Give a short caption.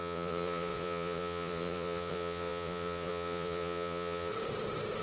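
1949 Bolinder-Munktell BM20 tractor engine running steadily.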